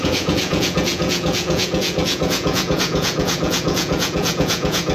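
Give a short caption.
1928 Beijer 13 hp single-cylinder two-stroke hot-bulb oil engine picking up from its rocking 0 RPM run as its fuel pump is turned up.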